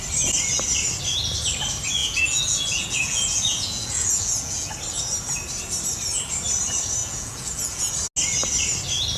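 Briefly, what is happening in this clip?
Birds singing and chirping in woodland, many calls overlapping, over a steady high chirring.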